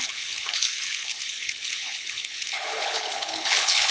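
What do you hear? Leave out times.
Akara (ground-bean batter fritters) deep-frying in hot oil: a steady sizzle flecked with small crackling pops.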